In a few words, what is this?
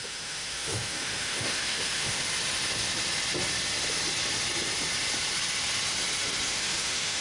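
steam locomotive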